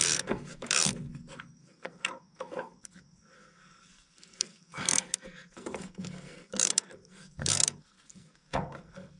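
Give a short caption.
Hand ratchet wrench clicking in repeated runs, with short pauses between them, as the bulldozer's hydraulic hose fittings are loosened for removal.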